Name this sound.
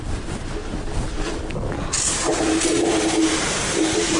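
spray can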